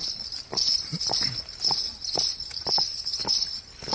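A horse's hooves striking a gravel road in an even trotting rhythm, about two beats a second. Crickets chirp steadily behind it.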